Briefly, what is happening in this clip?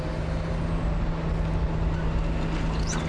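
Heavy diesel engines of an excavator and an off-road trial truck running steadily.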